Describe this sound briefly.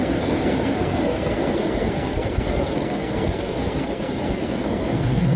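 Steady low rumble of outdoor background noise.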